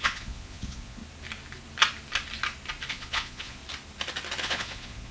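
Light, scattered clicks and short rattles of M&M candies knocking against a clear plastic shaker dome and each other, with a denser run of quick clicks about four and a half seconds in.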